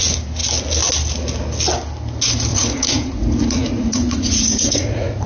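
Cardboard tube coated in peanut butter being rolled and pressed into dry cereal flakes and bread pieces on a plate: quiet, scattered crunchy rustles and small clicks.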